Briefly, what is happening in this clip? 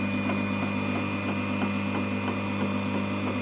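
Small Proxxon milling machine running a home-made fly-cutter through a facing cut on a metal block: a steady motor hum and whine with a fast, even ticking from the cut.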